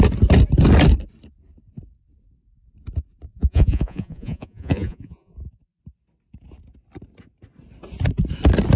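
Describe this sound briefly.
Scraping and rubbing right against a phone's microphone, in four irregular bursts with knocks, separated by short pauses: the recording phone being jostled and dragged against a surface as it is moved.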